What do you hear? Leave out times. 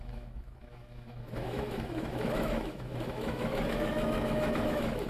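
Sewing machine stitching a seam in several runs with short pauses, its motor speeding up and slowing down again in each run.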